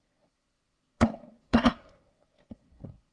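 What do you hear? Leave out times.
Shotguns firing in a volley at passing Canada geese.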